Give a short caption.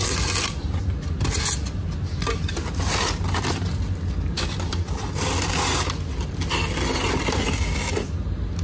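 Hands rustling and scraping a cardboard shipping box and its foam packing in irregular bursts, over a steady low hum.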